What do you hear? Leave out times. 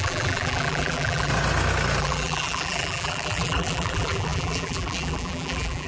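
Diesel engines of a JCB 3DX backhoe loader and a Sonalika tractor running, the pitch stepping up and down as the engines are revved and eased.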